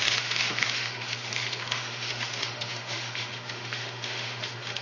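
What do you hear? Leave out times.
Parchment paper crinkling and crackling continuously as it is folded and crimped by hand, with a steady low hum underneath.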